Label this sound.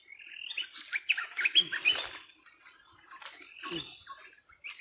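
bird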